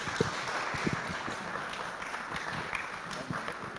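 Audience applauding steadily, with a few soft low knocks.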